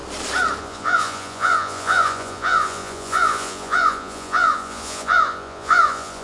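A crow cawing about eleven times in a steady run, roughly two caws a second.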